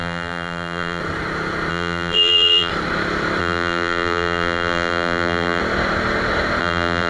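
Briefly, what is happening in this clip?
KTM Duke motorcycle's single-cylinder engine running on the move, its pitch rising as it pulls and dropping back at each gear change.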